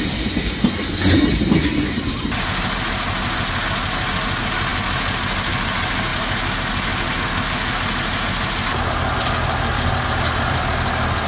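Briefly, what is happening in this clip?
A mainline passenger train behind an electric locomotive rolls past.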